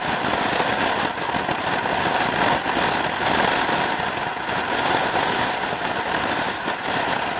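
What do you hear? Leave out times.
Motor scooter cruising steadily at highway speed: an even engine drone mixed with wind and road noise rushing past.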